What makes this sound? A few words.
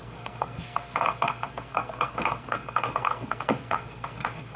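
slime stirring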